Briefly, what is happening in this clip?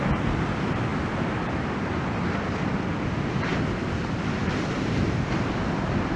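Ocean waves breaking along the shore, a steady wash of surf with wind buffeting the microphone.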